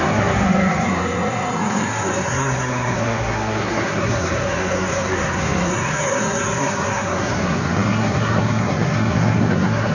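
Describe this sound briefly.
Mercedes-Benz E-Class saloon's engine running hard on a rolling-road dyno.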